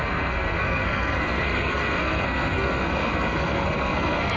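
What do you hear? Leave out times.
Jet engines of a four-engine Airbus A340 airliner at low taxi thrust, heard from a distance as a steady rumbling hiss.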